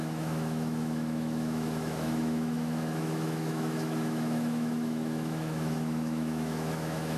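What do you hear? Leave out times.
Steady engine and propeller drone of a small propeller plane in cruise, heard from inside the cabin.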